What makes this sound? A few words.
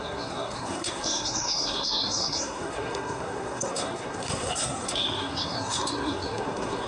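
songbird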